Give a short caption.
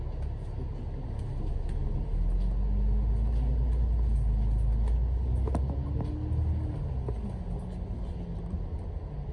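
Bus engine and drivetrain rumbling as heard on board a moving bus.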